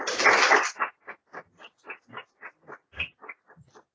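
Audience applause: a dense burst of clapping for about a second that thins to a few steady claps, about four a second, dying away near the end.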